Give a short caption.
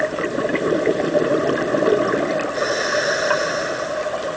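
Scuba diver breathing through a regulator underwater.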